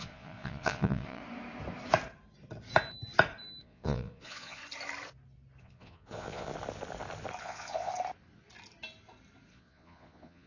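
Kabocha squash and carrot pieces knocking on a wooden board and clattering into a stainless steel pot, with hard knocks and a brief metallic ring. Then water rushes for about two seconds and stops suddenly, followed by a spoon clinking faintly as it stirs in a glass measuring cup.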